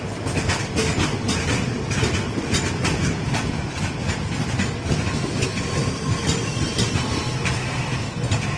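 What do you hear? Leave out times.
Loaded open freight wagons of a heavy chrome ore train rolling past, steel wheels clattering over the rail joints in a steady run of clicks and knocks over a low rumble.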